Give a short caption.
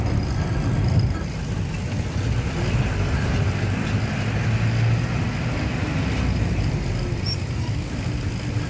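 Steady low rumble of a vehicle's engine and tyres heard from inside the cabin while driving.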